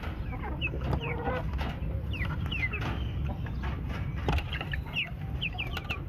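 Aseel chickens clucking, with many short, high, falling peeps scattered throughout.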